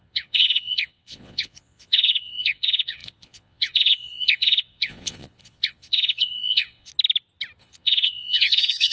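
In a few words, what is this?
prenjak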